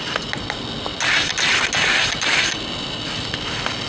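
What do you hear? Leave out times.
Monkey tearing the fibrous husk off a coconut: scattered sharp clicks.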